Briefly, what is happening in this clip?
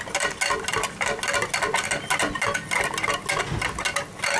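Wire whisk beating a thin yogurt-and-spice marinade in a glass bowl, its wires clicking against the glass in a fast, even rhythm.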